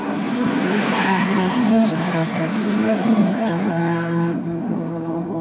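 A car speeding past at high revs: its engine note drops sharply as it goes by about one and a half seconds in, then holds and fades as it pulls away down the street.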